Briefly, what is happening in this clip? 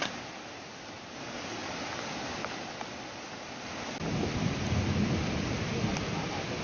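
Rain-swollen, muddy jungle stream rushing over rocks.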